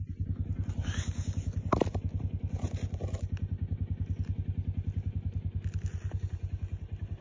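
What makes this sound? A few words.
engine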